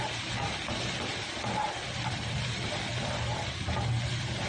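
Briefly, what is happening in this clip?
Wooden spatula stirring chopped onion in a nonstick frying pan, scraping and tapping the pan at an irregular pace over a soft sizzle. The onion is frying in ghee and being lightly sautéed, not browned.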